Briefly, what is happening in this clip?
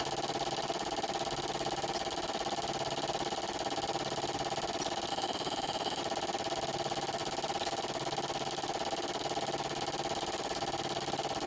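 An 8mm film projector running.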